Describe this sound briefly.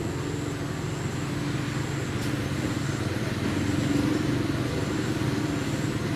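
Steady low rumble of a motor vehicle's engine running, with a faint high thin whine coming and going above it.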